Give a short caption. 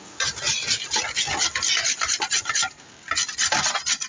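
Fresh carrots being grated on two flat metal hand graters over aluminium platters: fast, rough rasping strokes overlapping.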